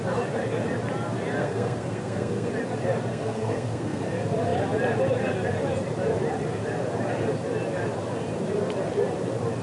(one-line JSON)
{"title": "Lithuania - North Pier at Night", "date": "2016-07-30 00:21:00", "description": "Recordist: Anita Černá\nDescription: Night recording on the pier. People talking, subtle water sounds and wind. Recorded with ZOOM H2N Handy Recorder.", "latitude": "55.30", "longitude": "21.01", "timezone": "Europe/Vilnius"}